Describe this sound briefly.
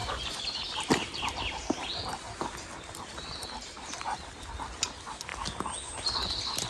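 Footsteps and a dog's paws on a sandy forest path.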